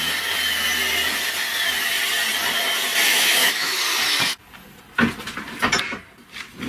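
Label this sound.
angle grinder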